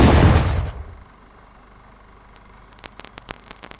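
A loud, sudden burst of noise that dies away over about a second, followed by near quiet and a few faint clicks near the end.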